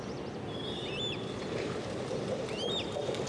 A warm and sunny day at the Historic Delfshaven. You can hear the birds flying around and moving in the water as well as few people passing by. At 4´55 you can hear the carillon from Pelgrimvaderskerk. Recorded with a parabolic Dodotronic mic
Zuid-Holland, Nederland, 19 July 2021, 12:55